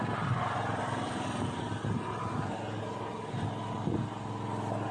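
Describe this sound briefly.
Engine running steadily aboard a motorized outrigger fishing boat, an even drone.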